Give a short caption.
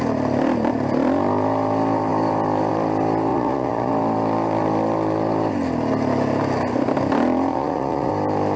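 Quad (ATV) engine running under way, its revs dipping and climbing back again several times.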